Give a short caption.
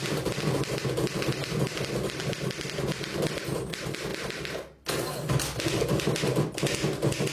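Antique manual typewriter being typed on fast: a dense, continuous clatter of keystrokes and typebars striking the platen.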